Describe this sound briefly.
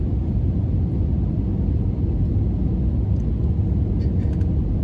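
Steady cabin noise inside a jet airliner descending on approach: engine and airflow rumble, heaviest in the low end and even throughout, with a faint steady hum.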